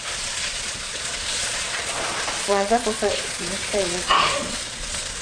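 Food sizzling steadily in a hot frying pan on a gas stove as it is stirred with a wooden spatula.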